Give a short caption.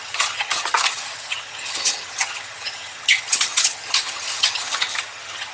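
Close-up eating sounds: chewing and wet mouth smacks with many short sharp clicks, as fingers pick through a foil tray of Cajun seafood. A faint low hum runs underneath.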